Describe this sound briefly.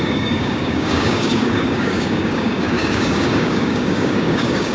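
Intermodal freight train passing close by: double-stack container cars and trailer cars rumble and clatter over the rails.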